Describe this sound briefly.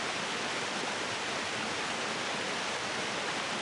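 River rapids: fast white water rushing over and between boulders, a loud, steady rush.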